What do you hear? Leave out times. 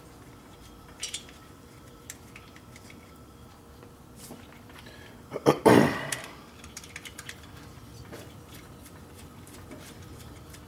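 Light metallic clicks and clinks of hand work on a Harley-Davidson Ironhead Sportster engine's top end as the cylinders are fitted.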